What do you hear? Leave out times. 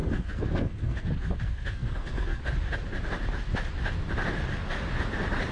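Wind rumbling on a body-worn camera's microphone over the quick, rhythmic footfalls of a person running on sand.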